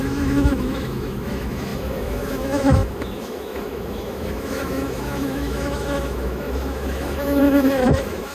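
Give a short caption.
Honey bees buzzing in flight around a closed-up hive, a steady wavering drone.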